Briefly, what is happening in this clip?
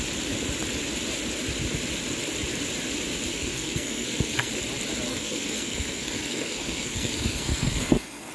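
Swollen, muddy creek rushing steadily.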